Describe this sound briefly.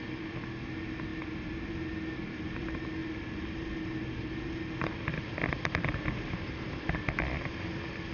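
A high-performance powerboat running flat out at over 100 mph, its engines giving a steady, loud drone with a held tone, over heavy wind and water rush.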